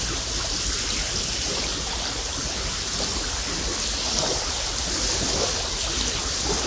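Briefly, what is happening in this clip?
Gusty wind over a lake, with small waves lapping and splashing close by and plants rustling.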